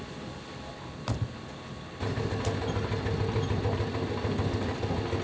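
A clay pug mill running steadily with a low hum from about two seconds in, its auger turning as clay is fed into the hopper. A single knock comes just before the hum.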